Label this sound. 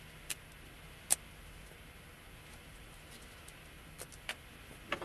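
packaging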